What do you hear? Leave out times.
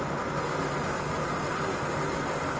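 Homemade used-engine-oil burner stove running.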